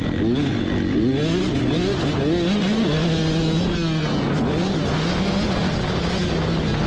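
Motocross dirt bike engine heard from the bike itself, revving up and down in quick swings as the throttle is worked over the track, then running at a steadier pitch from about halfway on.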